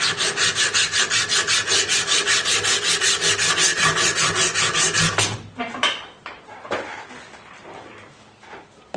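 Sandpaper strip pulled back and forth, shoeshine-style, around a carved wooden duckling lure held in a vise: fast, even rasping strokes for about five seconds. Then quieter, irregular scraping and handling, with a sharp knock near the end.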